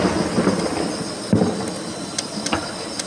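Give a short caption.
Aerial firework shells bursting.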